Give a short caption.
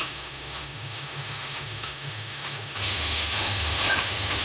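Whole aamra (hog plums) frying in hot oil in a kadai, sizzling steadily as they are stirred around the pan.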